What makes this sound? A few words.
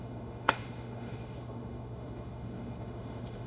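spatula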